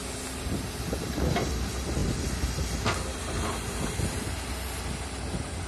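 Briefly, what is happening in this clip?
Komatsu PC200 hydraulic excavator's diesel engine running steadily under load while it digs soil, with scattered short knocks throughout.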